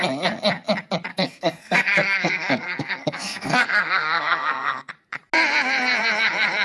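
A boy laughing hard in rapid, choppy bursts, with a short break about four and a half seconds in.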